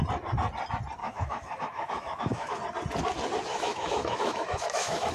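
Several large shepherd dogs panting: faint, quick, even breaths through open mouths.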